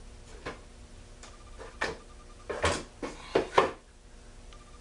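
Small metal parts and hand tools clinking and knocking on a workbench as they are picked up and set down: a handful of sharp knocks, the loudest in a quick cluster about three to four seconds in.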